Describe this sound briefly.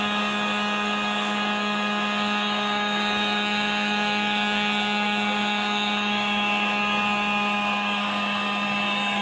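Small handheld hot air gun running steadily, a constant motor whine with a rush of air, blowing heat onto egg-dipped bread in a pan.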